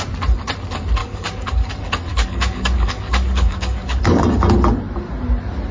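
Frying pan rattling against the gas stove's grate as it is shaken to toss pasta in cream sauce: a quick, even clacking of about four knocks a second, with one heavier clank shortly before it stops about four and a half seconds in.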